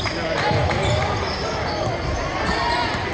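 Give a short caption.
Basketball game play on a hardwood gym floor: a ball bouncing in scattered knocks, a few short high squeaks, and continuous voices of players and spectators echoing in the large hall.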